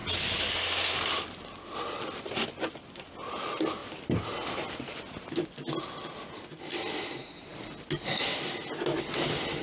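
A rustle of curtain fabric being pulled, then several sharp separate clicks as popper (press) studs are snapped onto their screw-in studs.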